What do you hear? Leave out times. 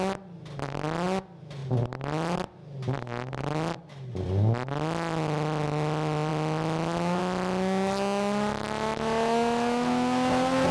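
Nissan R32 Skyline GT-R's RB26DETT straight-six, enlarged to 2.7 L and turbocharged with an HKS GT III-5R, run on a Dynapack hub dynamometer during tuning. A few short revs come first.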